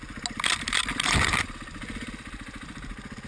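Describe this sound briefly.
KTM 500 EXC enduro bike's single-cylinder four-stroke engine running, its revs rising and falling as it is ridden slowly over rough forest ground.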